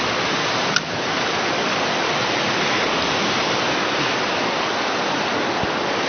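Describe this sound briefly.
Pacific surf washing steadily against a rocky shoreline, an even rushing wash of waves.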